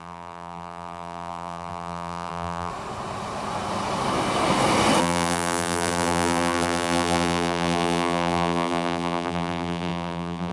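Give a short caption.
Network Rail Class 950 two-car diesel multiple unit passing the station.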